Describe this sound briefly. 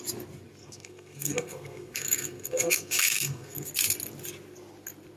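A plastic opening pick scraping and prying along the edge of a Samsung Galaxy S9 Plus's cracked glass back cover, working it off the frame. It makes irregular scratchy crackles and sharp ticks from the glued, shattered glass.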